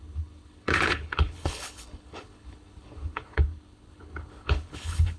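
Hitachi CN16SA nibbler head and its small steel parts being handled while a new punch is fitted: scattered light metallic clicks and taps, with a brief scraping rustle about a second in and another near the end.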